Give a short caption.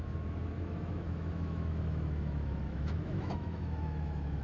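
John Deere 5405 tractor's diesel engine running steadily as the tractor creeps forward.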